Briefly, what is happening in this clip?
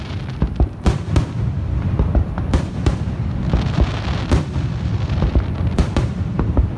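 Aerial fireworks display.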